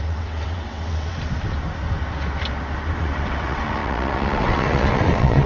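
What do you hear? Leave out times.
A car driving past on the road.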